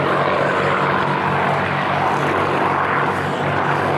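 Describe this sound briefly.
Two Supermarine Spitfire Mk.IX fighters flying past together, their Rolls-Royce Merlin V12 engines running steadily under a broad propeller noise that swells and fades in slow waves.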